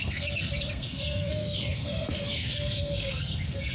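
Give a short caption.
Many small birds chirping and twittering, over a steady run of short, lower arched calls.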